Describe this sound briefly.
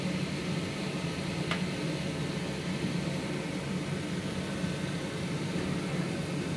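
A steady mechanical whir in the kitchen, even and unchanging.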